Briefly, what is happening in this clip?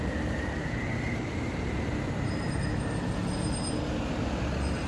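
Coach buses and trucks passing close in slow convoy traffic, a steady heavy rumble of engines and tyres.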